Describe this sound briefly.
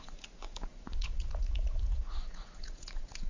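A Pomeranian crunching and chewing dry dog kibble close to the microphone, in irregular bursts of crisp crunches.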